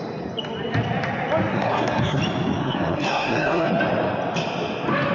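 Basketball being played on a wooden indoor court: sneakers squeaking in short chirps on the floor and the ball bouncing, under indistinct voices in an echoing gym.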